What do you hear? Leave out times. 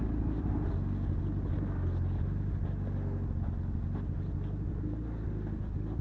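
Off-road vehicle engine driving slowly through snow, its revs rising and falling as it works along the track.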